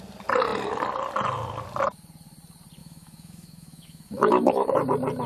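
Mating leopards growling in two loud bouts, about half a second in and again just after four seconds; the second bout is a quick series of short growls.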